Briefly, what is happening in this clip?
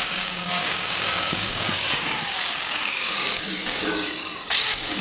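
Handheld electric angle grinder grinding stainless steel sheet, the disc running steadily against the metal.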